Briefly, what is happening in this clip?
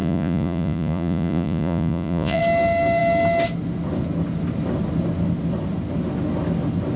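Steady running noise of a ČD class 340 electric locomotive heard inside its cab, with a low hum under the track noise and scattered sharp clicks from the rails.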